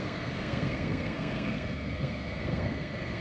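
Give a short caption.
Motorcycle engine running steadily while riding along, mixed with a dense, even rush of wind and road noise.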